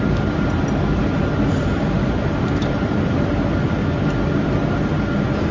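Steady whirring hum of an SLM metal 3D printer's fans running, with a thin steady whine above it. A few faint light ticks come as the scraper fixture is handled.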